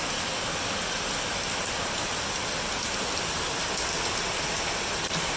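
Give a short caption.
Steady rain falling: a constant hiss with scattered sharper drips and ticks.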